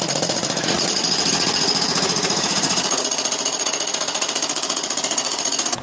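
Jackhammer (handheld demolition hammer with a chisel bit) breaking up a basement concrete floor slab, hammering rapidly and evenly without a break. The slab is wet, with groundwater pushed up through the broken area by hydrostatic pressure.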